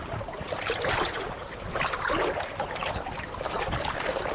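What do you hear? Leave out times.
River current rushing and sloshing close to the microphone.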